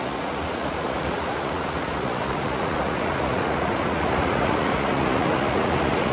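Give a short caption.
Ocean surf: waves breaking and washing up the shore as a continuous rushing that swells and eases slowly.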